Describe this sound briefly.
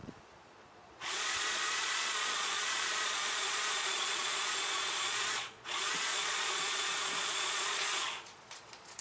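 Ryobi 18V One+ cordless pole saw's electric motor and chain cutting into a tree limb. A few short bursts on the trigger.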